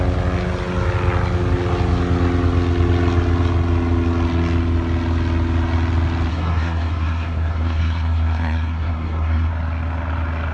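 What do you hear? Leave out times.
Eurocopter EC135 twin-turbine helicopter flying away low after take-off: the rotor's low beat and the turbine whine slide down in pitch and gradually fade.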